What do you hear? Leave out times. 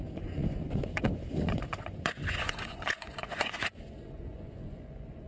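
Freefall wind buffeting a helmet-mounted microphone, easing off as the parachute deploys.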